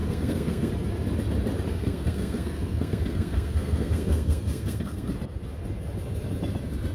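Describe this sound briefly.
A freight train's cars rolling past close by: a steady, loud rumble of steel wheels on rail with repeated clacks as the wheels cross the rail joints.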